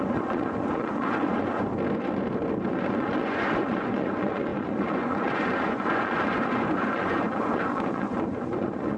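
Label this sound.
wind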